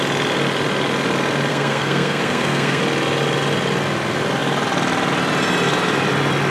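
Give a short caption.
Jackhammering at a construction site: a dense, steady hammering racket over a low steady drone.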